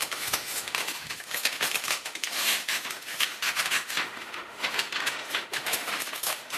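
Brown kraft packing paper crinkling and tearing as it is pulled off a package by hand, a dense run of crackles, after scissors cut the packing tape at the start.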